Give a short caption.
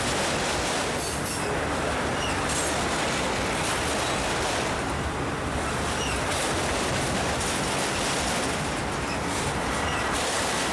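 Freight train of autorack cars rolling past at close range: a steady, loud rumble and clatter of steel wheels on rail, with brief high-pitched wheel squeals.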